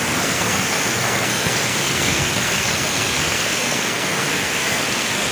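A waterfall swollen with monsoon rainwater pouring steadily, heard as an even, unbroken rush of falling water.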